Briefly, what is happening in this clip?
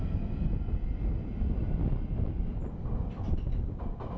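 London Underground train running at speed through a tunnel, heard from inside the carriage: a loud, continuous rumble and rattle of wheels on rail.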